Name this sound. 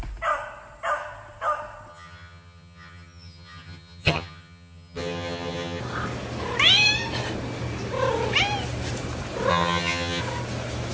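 cat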